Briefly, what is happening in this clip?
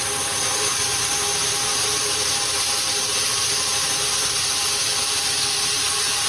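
Bandsaw running steadily, its blade cutting through a thick round slab of log.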